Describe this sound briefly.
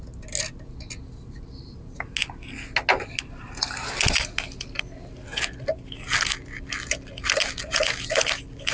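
Ratchet wrench clicking in short irregular runs, with metal taps and scrapes, as it works the terminal nuts on a diesel bus engine's glow plug relay.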